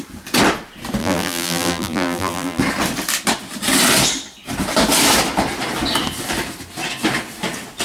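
Wrapping paper and a cardboard toy box rustling and crinkling, in several short bursts of noise.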